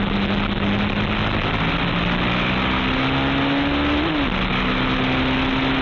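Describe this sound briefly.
Onboard sound of a faired track motorcycle at speed: its engine note holds steady and climbs, with three quick jumps in pitch at gear changes, under a heavy rush of wind.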